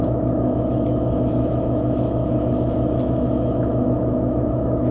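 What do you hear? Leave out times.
A steady hum made of several constant tones, like a motor or appliance running, with a few faint clicks and taps.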